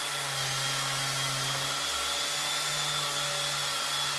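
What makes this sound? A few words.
detail sander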